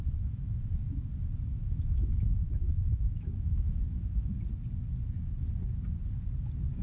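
Wind buffeting the microphone: a steady, uneven low rumble with no pitch to it.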